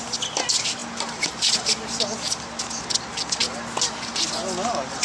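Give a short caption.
Tennis rally in a women's doubles match.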